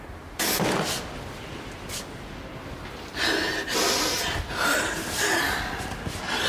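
A woman sobbing in uneven, gasping breaths with short broken cries, starting about three seconds in. Before that, about half a second in, comes one sharp sudden sound whose pitch falls quickly.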